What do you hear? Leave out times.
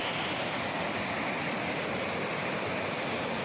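A fast, turbulent mountain river rushing, heard as a steady wash of noise.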